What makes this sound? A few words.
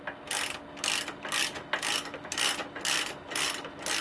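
ratchet wrench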